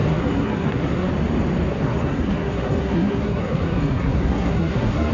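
Steady city road traffic noise: a continuous wash of passing and idling cars with a low engine hum.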